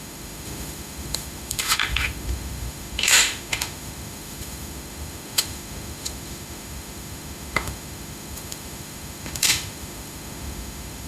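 Small plastic case being opened and handled: a few sharp plastic clicks and taps, the loudest about three seconds in and another near the end, over a quiet background.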